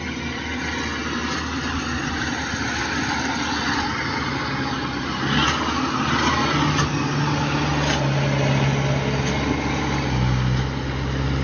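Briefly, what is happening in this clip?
Engine of a small tracked rice-transport cart loaded with sacks of grain, running steadily as it crawls past over the harvested field.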